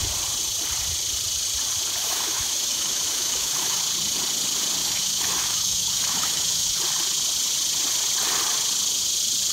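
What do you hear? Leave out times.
Steady, high-pitched chorus of insects at dusk, unbroken throughout, with a faint low hum in places underneath.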